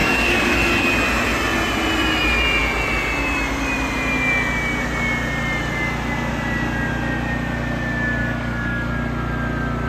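Westinghouse J34 turbojet engine running with a loud rush, its whine falling steadily in pitch throughout as the engine winds down.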